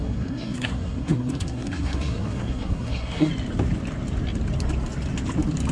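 Fishing boat's engine running steadily with a low hum, under wind and water noise, with a few short high chirps and light clicks scattered across it.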